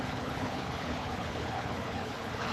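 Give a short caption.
MSRTC bus diesel engine running, heard inside the cabin, with a steady drone whose pitch rises and falls gently as the bus moves through traffic.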